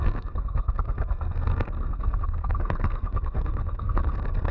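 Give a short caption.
Small outrigger fishing boat's engine running steadily under way, a continuous low drone with a steady whine on top, over wind and wave noise.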